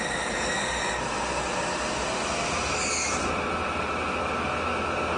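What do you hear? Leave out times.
EMCOTURN E65 CNC lathe machining brass bar stock.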